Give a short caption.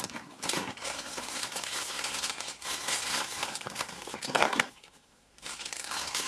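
Packaging crinkling and rustling as action figures are handled and unwrapped.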